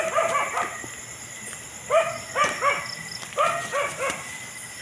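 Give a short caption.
A dog barking in short bursts of a few barks each.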